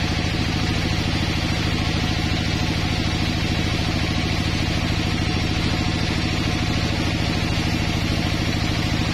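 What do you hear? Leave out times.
Band sawmill running steadily, its vertical band blade cutting a log into pine planks.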